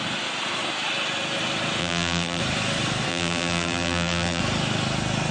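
Riding lawn mower's small engine running steadily as it is driven, a little louder in the second half.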